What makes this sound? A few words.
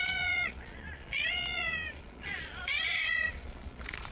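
cat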